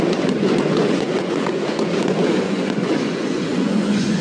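Aerial fireworks bursting: a rapid, irregular series of sharp cracks and bangs, about a dozen in a few seconds, over a continuous low rumble.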